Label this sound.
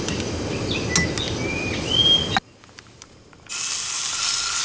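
frying meat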